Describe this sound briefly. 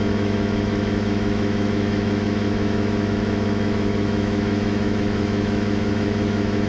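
Paramotor engine and propeller running in flight.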